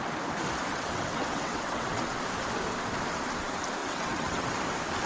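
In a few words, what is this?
water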